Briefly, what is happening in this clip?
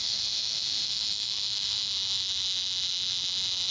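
Eastern scissor grinder cicada (Neotibicen winnemanna) calling.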